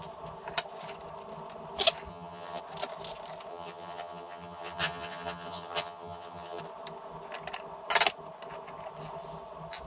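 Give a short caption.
Irregular clicks, taps and light rattles of plastic case parts, screws and a screwdriver as an Amstrad CPC464 home computer is taken apart by hand, with a few sharper knocks. A steady background hum runs underneath.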